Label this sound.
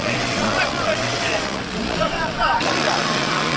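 car engine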